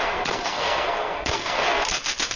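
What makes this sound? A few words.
submachine gun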